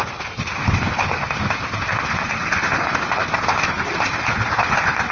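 Whiteboard eraser wiping the board: faint, quick, irregular scrapes and knocks as it is rubbed back and forth over the surface.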